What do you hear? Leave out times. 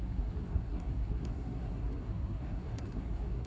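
Car driving: a steady low engine and road rumble.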